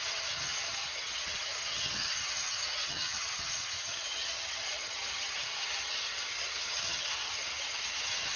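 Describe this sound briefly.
An electric angle grinder cuts and grinds steel. Its motor whine dips and recovers as the disc bites into the metal.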